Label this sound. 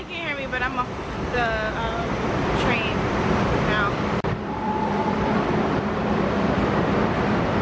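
street traffic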